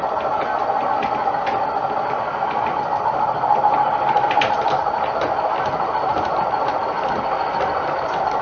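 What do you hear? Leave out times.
O gauge model diesel locomotives running on the layout, their DCC sound decoders playing diesel engine sound over the whirr of the motors and the rattle of wheels on track.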